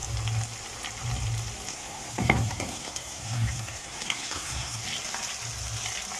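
Onion, tomato and spice masala sizzling in hot oil in a wok while a spatula adds green chillies and stirs it. A brief clatter comes about two and a half seconds in.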